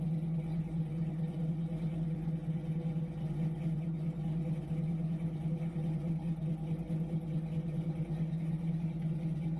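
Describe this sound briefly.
A 496 big-block Chevy V8 in a 1969 Camaro, revved up and down several times. After a sudden cut it settles into a steady idle through the car's old mufflers.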